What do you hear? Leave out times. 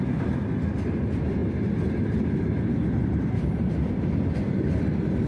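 Freight train of open gondola wagons rolling steadily past close by: a continuous heavy rumble of steel wheels on rail.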